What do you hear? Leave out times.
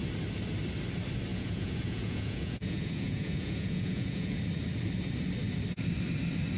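Steady roar of a jet airliner in flight heard inside the passenger cabin: an even rush of engine and air noise, strongest in the low end.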